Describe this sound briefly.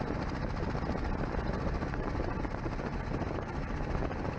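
Small boat's motor running steadily while under way across open water.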